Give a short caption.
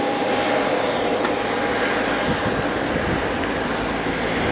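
Jet aircraft engines running on the ground at an airport: a steady whine over a low hum.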